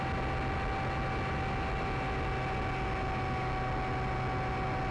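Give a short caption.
ParkZone Icon RC seaplane's electric motor and propeller whining at a steady pitch, heard from the onboard camera over loud rushing air noise.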